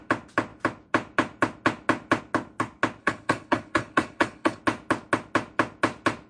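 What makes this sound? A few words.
hammer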